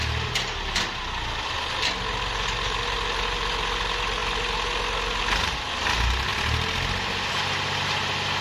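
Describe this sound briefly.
Diesel farm tractor engine running, sped up and held steady for a long stretch while its hydraulic lift raises a trolley loaded with stones.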